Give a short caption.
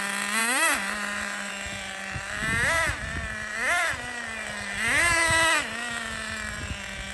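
Traxxas Nitro Rustler's Pro 15 two-stroke nitro engine idling with a steady buzz and revving up in repeated short bursts as the truck drives, its pitch rising and falling with each blip.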